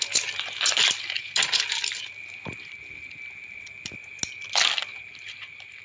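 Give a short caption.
Live crabs crowded in a plastic basin, clicking and scraping as their shells, legs and claws knock against each other and the plastic.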